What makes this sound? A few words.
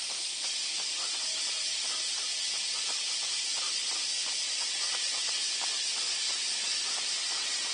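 cicadas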